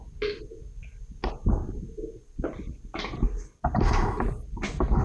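Chopped ginger pieces are scooped by hand off a paper plate and dropped into a plastic blender cup, making scattered soft taps and rustles. They are sparse at first and come thicker and louder in the last two seconds.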